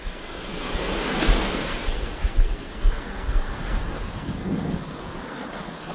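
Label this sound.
ocean waves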